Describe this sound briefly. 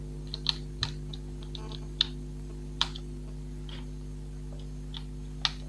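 Scattered sharp clicks and taps of small metal and plastic parts being handled on a laptop motherboard, around its copper heat-pipe heatsink and CPU.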